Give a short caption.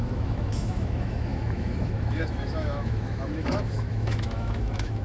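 Steady low rumble of road traffic.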